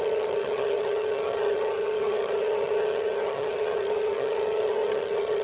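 KitchenAid stand mixer's motor running steadily, its flat beater turning through choux pastry dough as an egg is beaten in. It makes an even, steady whine.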